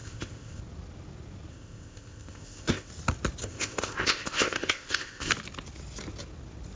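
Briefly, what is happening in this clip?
Silver foil zip-lock pouches crinkling as they are handled and turned over, in several bursts of dense crackling rustle with quieter gaps between.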